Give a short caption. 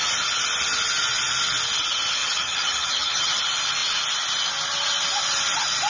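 Handheld electric power tool boring into a cement wall.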